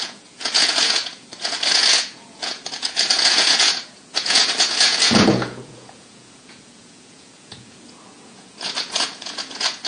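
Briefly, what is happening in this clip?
Rapid plastic clicking of a MoYu RS3 M 2020 3x3 speedcube as its layers are turned fast by hand, in two spells of turning with a pause between them.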